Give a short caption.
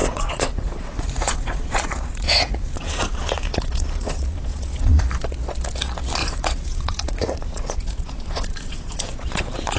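Close-miked eating: a person chewing and biting into curried chicken and rice eaten by hand, with frequent short wet mouth clicks and smacks.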